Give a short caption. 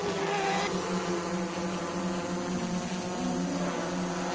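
DJI S900 hexacopter's motors and propellers humming steadily in flight.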